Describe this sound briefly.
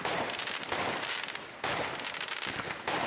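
Aerial fireworks bursting in rapid, near-continuous succession with crackling.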